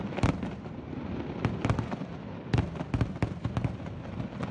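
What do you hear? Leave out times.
Fireworks display.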